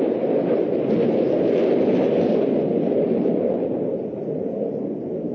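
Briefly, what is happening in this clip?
Jet noise from a JF-17 Thunder Block II fighter's single Klimov RD-93 turbofan during its display.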